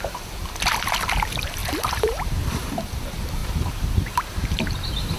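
Lake water lapping and sloshing against the side of a small fishing boat, over a low rumble, with a cluster of sharp crackles about half a second in.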